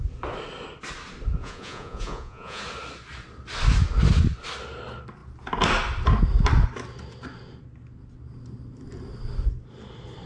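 Handling noises from working on an electric dirt bike's frame: irregular rustling and scraping of hands and a screwdriver on the bike, with two louder bumps about four and six seconds in.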